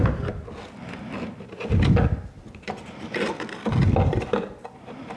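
Hands rummaging through dry mouse-nest debris and rusty hardware in the wooden compartments of a 1914 National Cash Register drawer, scraping and rubbing in several short bursts.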